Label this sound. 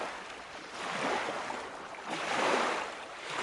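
waves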